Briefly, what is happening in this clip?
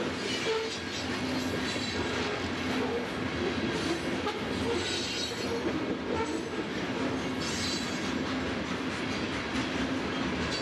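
Freight train of covered grain hopper cars rolling past: a steady rumble and rattle of wheels on rail.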